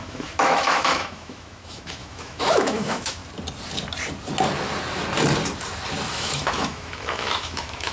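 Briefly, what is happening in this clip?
Irregular scraping, rubbing and knocks as hands slide gear in and out of a Line-X–coated galvanized steel gun locker in a pickup bed, a dozen or so short bursts with quieter gaps between.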